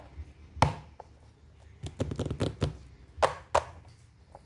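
Hard plastic box being handled and set down on a paper notebook, giving a string of clicks and knocks: one loud knock about a second in, a quick run of taps a little after two seconds, and two sharp knocks around three and a half seconds.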